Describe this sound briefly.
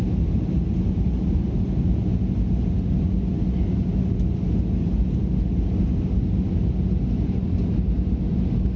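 Steady cabin noise of an Airbus A320 descending on approach, heard from inside at a window seat: a loud, even rumble of engines and airflow with a constant low hum.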